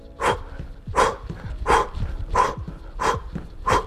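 A man's hard, rhythmic exhalations, six sharp huffs about three every two seconds, in time with fast hopping mountain climbers; he is getting out of breath from the cardio effort.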